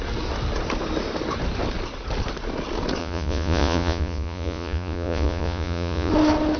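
Mountain bike descending loose, rocky singletrack: tyres rolling and skidding over dirt and rock while the bike rattles and clatters, with a constant low rumble of wind over the microphone.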